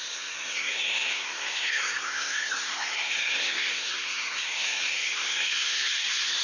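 Black-naped orioles calling from scattered points, a handful of short gliding calls, over a steady high insect hiss. The calls are territorial calls warning other birds off.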